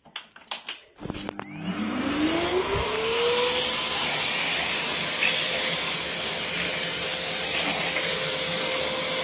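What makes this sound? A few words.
vacuum cleaner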